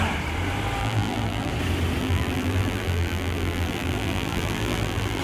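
Steady rush of fast-flowing floodwater running down a street, with a continuous low rumble underneath.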